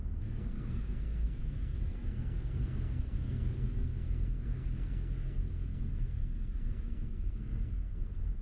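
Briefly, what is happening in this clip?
Car driving slowly off a ferry's vehicle deck, heard inside the cabin as a steady low rumble.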